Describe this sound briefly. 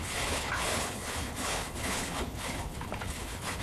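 Small paint roller loaded with paint being worked over the inside of a polystyrene beehive box: a faint, continuous rubbing with scattered light knocks.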